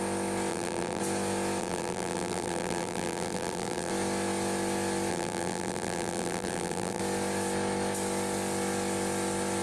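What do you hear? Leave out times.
Compressed-air paint spray gun hissing as it lays on a coat of 2K paint, over a steady machine hum.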